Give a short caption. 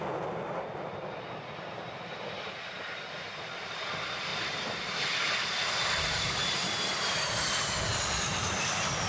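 McDonnell Douglas MD-80-series jetliner landing, with gusty wind on the microphone.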